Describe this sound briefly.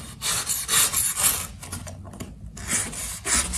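A Lion Tools 6590 folding pocket knife slicing through corrugated cardboard in repeated cuts across a strip during an edge test. The scraping strokes follow one another quickly.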